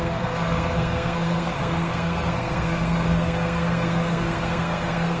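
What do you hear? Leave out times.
A steady machine hum from a continuously running motor, with several held tones that do not change in pitch, over a background hiss.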